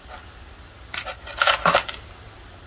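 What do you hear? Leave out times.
Needle-nose pliers working a thin craft wire beside two beads: a few faint clicks.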